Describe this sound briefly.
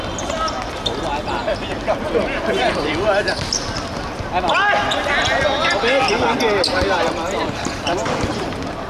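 Players shouting and calling to one another during an amateur football match, with the ball being kicked and bouncing on a hard outdoor court.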